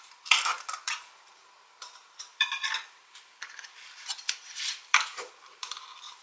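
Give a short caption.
Clear plastic dessert cups being handled and fitted together: irregular light plastic clicks and clatters.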